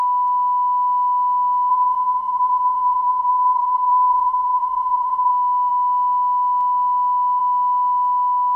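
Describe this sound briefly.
Steady 1 kHz line-up tone played with SMPTE colour bars at the head of a videotape: one loud, unbroken pure tone at constant level.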